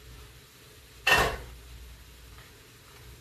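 Ground turkey and bell peppers cooking in a cast iron skillet with a faint, steady sizzle. About a second in comes a single short, sharp, noisy burst that fades within half a second.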